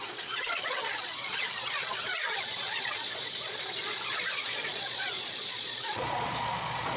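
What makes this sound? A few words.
hair dryer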